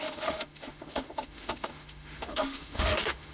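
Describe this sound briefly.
Irregular metal clinks, knocks and clatter of hand tools on a steel air compressor tank and its fittings as it is taken apart, over a steady low hum.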